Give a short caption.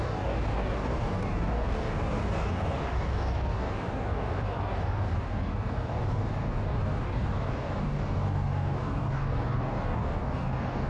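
Town street traffic.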